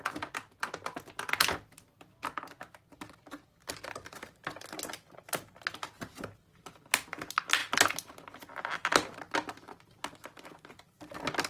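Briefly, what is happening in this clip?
Clear plastic blister-tray packaging crinkling and clicking as hands bend it and work an action figure out of it. It is a dense, irregular run of sharp crackles and taps, with short lulls.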